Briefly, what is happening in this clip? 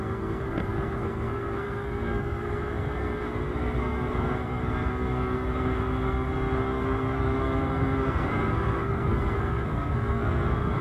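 Rusi Gamma 200 motorcycle's engine and exhaust at high speed, the note climbing slowly in pitch.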